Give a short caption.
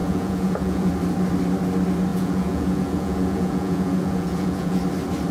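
Steady drone of a running workshop machine, one low pitch with several overtones, over hand sanding of plywood edges with sandpaper on a block.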